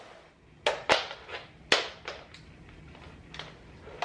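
Handling sounds of plugging in a power adapter among cables: several sharp plastic clicks and knocks, the three loudest about one to two seconds in, followed by lighter ticks and rustles.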